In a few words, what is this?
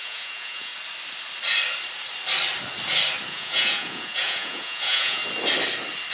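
steam locomotive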